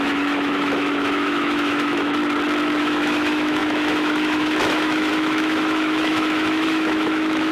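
Loud, steady humming drone whose pitch creeps slowly upward, with a fainter higher tone above it, over a constant rushing hiss.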